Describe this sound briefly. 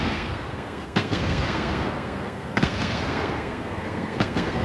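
Gunfire on a military firing range.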